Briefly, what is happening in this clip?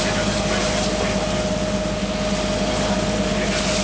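Boat engine running at a steady hum, with wind and water noise.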